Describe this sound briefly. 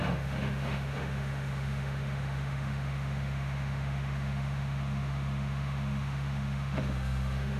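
Caterpillar 242 skid steer loader's diesel engine running steadily under work, with its reversing alarm beeping.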